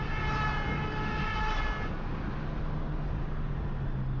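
Car horn held steadily for about two seconds, then released, over the steady engine hum and road noise of a moving car heard from inside its cabin.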